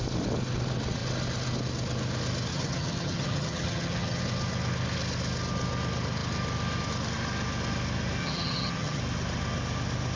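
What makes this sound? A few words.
diesel locomotive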